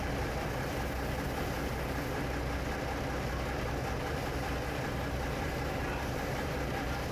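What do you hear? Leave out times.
A diesel passenger train's engine running steadily at the platform.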